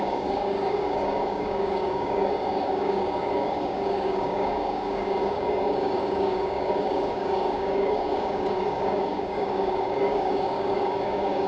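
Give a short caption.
Steady machine hum of operating-room equipment.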